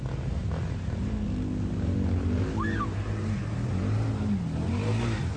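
ATV engine revving up and down as the quad drives through deep creek water, with water splashing and spraying around it; the rush of spray is loudest about four and a half seconds in.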